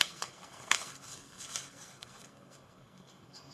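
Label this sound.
paper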